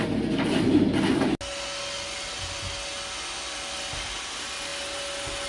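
Robot vacuum cleaner running with a steady whir and a faint steady whine. It starts about a second in, right after a louder, rougher noise cuts off abruptly.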